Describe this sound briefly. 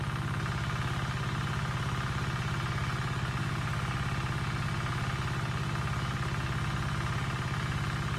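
A small engine running steadily at one constant speed, its hum never changing in pitch or level.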